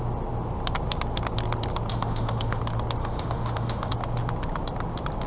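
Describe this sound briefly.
Aerosol can of Rubber Flexx rubberized spray sealant being shaken.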